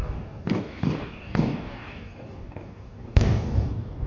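Aerial fireworks shells bursting in the distance: a run of about five sharp bangs, each trailing off in a short echo, the loudest about three and a half seconds in.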